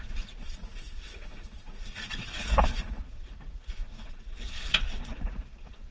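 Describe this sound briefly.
Handling noise as a smoothhound is unhooked with a metal disgorger on a boat deck: a few scattered knocks and scuffs.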